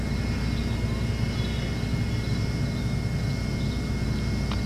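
Steady outdoor ambience of insects chirping, over the hiss and steady hum of a VHS camcorder. A single faint click comes near the end.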